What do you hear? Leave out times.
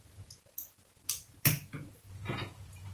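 Plastic K'nex connectors and rods clicking as they are snapped together and handled: about eight sharp clicks at uneven intervals.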